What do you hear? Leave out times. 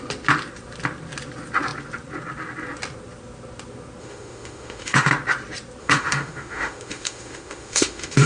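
Plastic Tamagotchi blister packaging being handled and opened: crinkling, crackling and snapping of stiff clear plastic against its card backing. It starts with a few scattered clicks.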